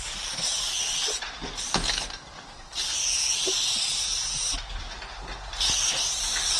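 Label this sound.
spray can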